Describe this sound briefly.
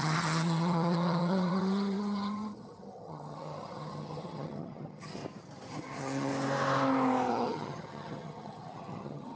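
Several race cars passing one after another on a circuit.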